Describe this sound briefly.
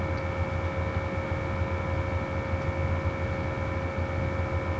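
A loud, steady electrical hum with a higher buzzing tone over it. It does not change at all.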